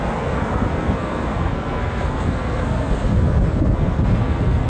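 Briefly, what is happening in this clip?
Ocean surf breaking on the beach, a steady wash of noise, with wind buffeting the phone's microphone in low gusts a few times.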